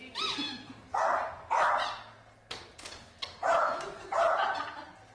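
Dog barking, four loud barks with shorter, quieter ones between, and a couple of high whines near the start and near the end.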